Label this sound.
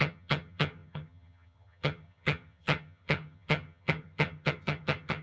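knocking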